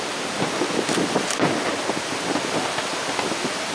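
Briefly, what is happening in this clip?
Fireworks display: sharp bangs of shells bursting.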